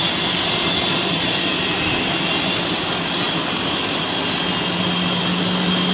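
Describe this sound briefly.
Steady machine-like whirring noise with a low hum underneath.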